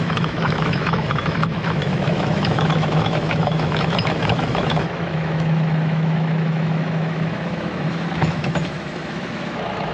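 John Deere tractor engine running steadily as it pulls a chain meadow harrow, with the harrow's chain mesh and tines rattling and scraping over the turf. The rattling thins out about halfway through, leaving mostly the engine hum.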